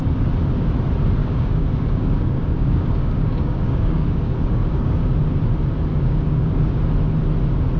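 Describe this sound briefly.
Steady in-cabin drone of a BMW X5 E70 30d (245 PS inline-six diesel) cruising at high speed on the motorway, with engine hum blended into road and wind noise.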